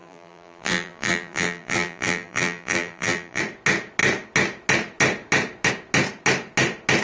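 A 3D-printed resin hammer driving a steel nail into a wooden board. One strike comes first, then a pause of about a second, then a steady run of about twenty sharp blows, roughly three a second.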